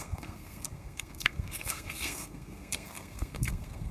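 A person chewing and biting into grilled fish, eaten by hand, with scattered small clicks of mouth sounds and picking at the fish.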